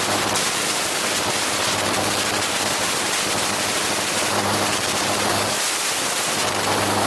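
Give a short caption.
A gyroplane's engine and pusher propeller droning in steady cruise.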